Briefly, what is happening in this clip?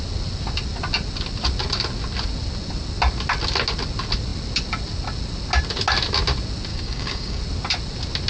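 Scattered, irregular small clicks and taps of metal parts being handled on an amplifier's output-stage heatsink fitted with metal-can power transistors, during replacement of the output transistors; a few taps are sharper, over a steady faint high hiss.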